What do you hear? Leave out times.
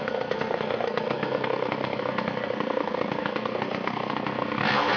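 Homelite Super 1050 automatic two-stroke chainsaw with a 42-inch bar and .404 chain, running steadily at low speed.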